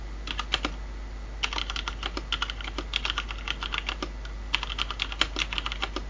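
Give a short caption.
Touch-typing at about 50 words per minute on a Cherry G80-3000S TKL keyboard with Cherry MX Brown tactile switches, PCB-mounted without a plate, and ABS keycaps. The keystrokes come in quick runs of clacks, broken by a couple of short pauses.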